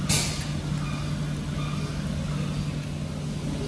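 Steady low hum of repair-shop machinery, with a short hissing scrape about a third of a second in as pliers work on parts in the engine bay.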